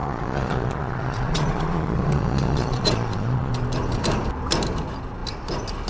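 Gas pump dispensing fuel into a motorcycle tank: a steady pump hum under the rush of gasoline flowing through the nozzle, the hum stopping about three and a half seconds in as the tank nears full. Repeated sharp clicks from the nozzle handle run through, thickest near the end during topping off.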